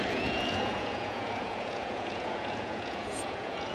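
Ballpark crowd noise: a murmur of the crowd with some applause, dropping lower after about a second.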